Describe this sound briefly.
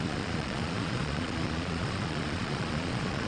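Steady rush of a mountain cascade and river: even, unbroken falling-water noise.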